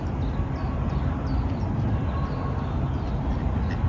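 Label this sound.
waterfowl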